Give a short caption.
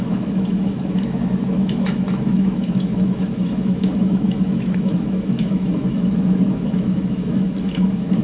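Steady low hum of an added background ambient track, unchanging throughout, with a few faint sharp clicks here and there.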